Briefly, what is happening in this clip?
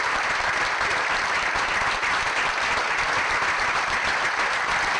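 A large audience applauding.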